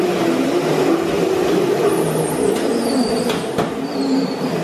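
Two Razor Crazy Cart electric drift karts driven hard on a concrete floor: their motors whine, rising and falling in pitch with speed, over the skid of their wheels on the concrete. A couple of sharp knocks come about three and a half seconds in.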